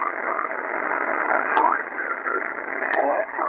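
Single-sideband amateur radio voice traffic on the 75/80-metre band, received in lower sideband on a Tecsun PL-880 shortwave receiver and heard through its speaker. Narrow, muffled voices sound over a steady hiss of band noise, with two sharp clicks partway through.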